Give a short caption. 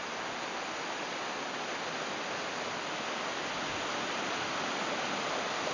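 The Gave river's current rushing over shallow rapids.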